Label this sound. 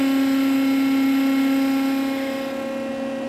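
CNC router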